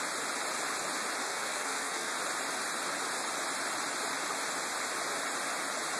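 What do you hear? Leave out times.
Steady rushing and splashing of a small woodland stream cascading over a rocky waterfall, running with rain from Hurricane Irene.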